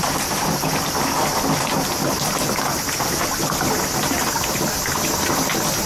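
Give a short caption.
Heavy typhoon rain pouring steadily onto a garden, with runoff streaming over gravel and soil. Many sharp drop impacts tick throughout.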